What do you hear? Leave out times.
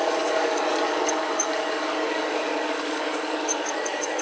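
Large-scale garden-railway freight cars rolling past on outdoor track: a steady rolling rattle of wheels on rails that slowly fades as the last cars and the caboose go by, with faint high squeaks over it.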